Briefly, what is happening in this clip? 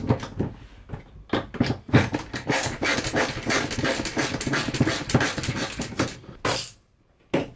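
A screwdriver backing the screws out of a shower-head hanger on an RV shower wall.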